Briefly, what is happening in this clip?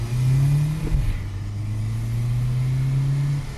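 Seat Ibiza 1.9 TDI four-cylinder turbodiesel at full throttle, heard from inside the cabin.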